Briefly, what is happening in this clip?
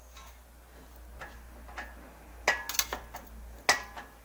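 Sheet-metal repair panel being worked through an English wheel.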